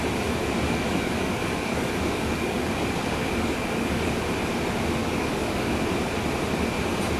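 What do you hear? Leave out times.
Interior noise of a NABI 40-SFW transit bus under way, heard from the rear seats: its Cummins ISL9 diesel engine running under a steady low rumble of road and tyre noise, with a faint steady high whine.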